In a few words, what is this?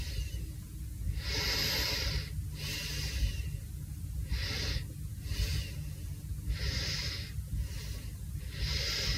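breathing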